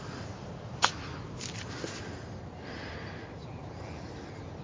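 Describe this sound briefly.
A golf chip shot.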